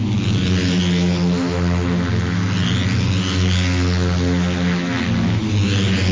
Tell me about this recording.
moto three qualifying two ... wellington straight ... dpa 4060s to MixPre3 ...